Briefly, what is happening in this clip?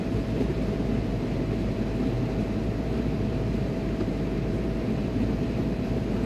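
Steady drone of ship's machinery, deep and unchanging, with a thin steady whine above it.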